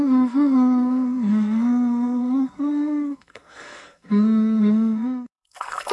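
A person humming two long held notes with a short breath drawn between them, the second note lower than the first.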